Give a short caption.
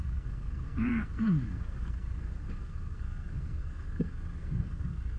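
A 4x4's engine running at low speed off-road, heard from inside the cab.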